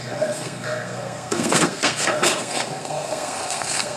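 Paper sheets rustling and crackling as they are handled and a page is turned, in a cluster of sharp crackles about halfway through.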